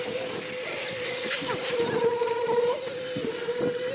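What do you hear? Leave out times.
Concrete pumping machinery running with a steady droning hum.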